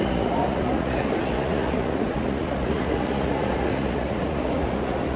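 Steady background hubbub of a busy indoor shopping mall, with distant voices blending into a continuous low noise. A faint high tone at the start fades away within a second or two.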